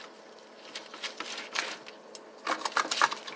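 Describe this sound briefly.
Carving a roast turkey in a disposable foil pan: irregular clicks, scrapes and crinkles from the utensil and the pan.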